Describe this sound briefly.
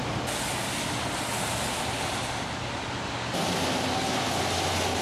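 Highway traffic passing on a wet road, a steady rush of tyre noise with an engine hum underneath.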